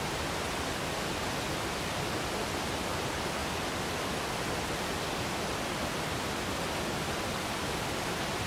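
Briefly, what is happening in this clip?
Two recordings of steady rushing water.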